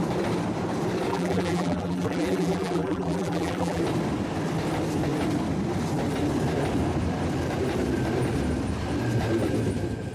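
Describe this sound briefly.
Electric commuter trains running on a curve of railway track: a steady rumble of wheels with clickety-clack over the rails.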